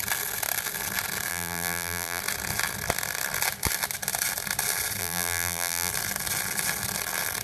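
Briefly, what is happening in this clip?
MIG welding arc burning steadily from a tap-switch MIG welder, giving a continuous crackling hiss with an occasional sharper pop.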